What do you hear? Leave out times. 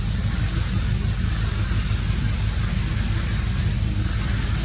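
Steady background noise, a low rumble under a high hiss.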